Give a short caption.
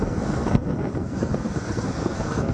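Wind buffeting the microphone, with the faint, steady drone of a distant 50cc quad ATV's engine under it.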